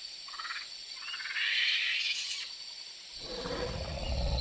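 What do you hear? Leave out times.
Monkeys calling: a run of short, high-pitched squeals and chirps.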